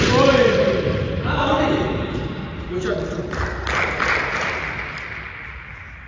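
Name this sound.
cricket bat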